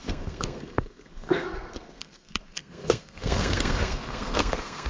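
Rustling of leaves and undergrowth, with footsteps and scattered sharp snaps and clicks. The rustle grows denser about three and a half seconds in.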